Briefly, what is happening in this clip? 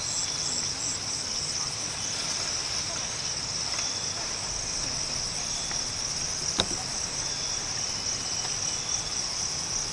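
Steady high-pitched drone of an outdoor insect chorus.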